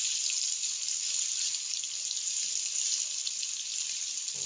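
Chopped onion and cumin seeds sizzling in hot oil in a non-stick kadhai as a spatula stirs them: a steady frying hiss with small crackles. A brief low knock comes near the end.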